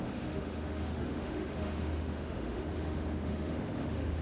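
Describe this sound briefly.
Vaporetto water bus's diesel engine running steadily, a constant low hum under a wash of noise.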